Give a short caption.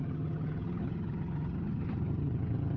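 2005 Harley-Davidson Heritage Softail Classic's Twin Cam 88B V-twin with Vance & Hines exhaust, heard from the rider's seat while riding.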